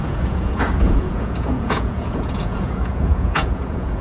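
Steady low rumble of a moving train carriage, with a few light clicks and clinks from a tray carrying a teacup, saucer and spoon as it is carried and set down on a table. The sharpest click comes about three and a half seconds in.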